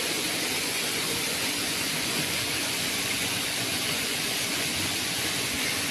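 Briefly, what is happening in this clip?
A waterfall's water cascading over rock into a pool, a steady rushing hiss.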